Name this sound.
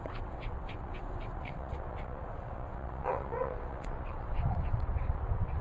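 dog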